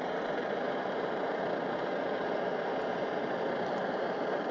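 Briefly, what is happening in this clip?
A few light clicks of metal cookware being handled.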